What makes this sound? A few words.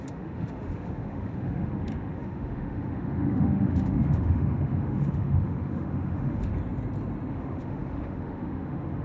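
car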